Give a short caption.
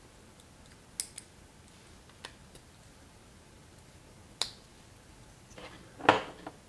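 Knockoff LEGO-style plastic building bricks being handled and pressed together.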